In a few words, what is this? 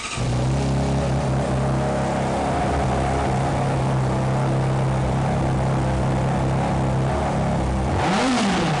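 motorcycle engine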